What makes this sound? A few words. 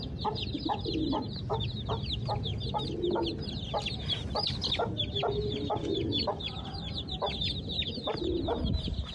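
chicken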